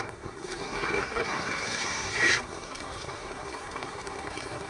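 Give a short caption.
A large aluminium pot of chicken-feet curry boiling, bubbling steadily.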